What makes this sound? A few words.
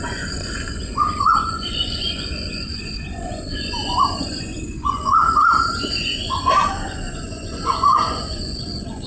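bird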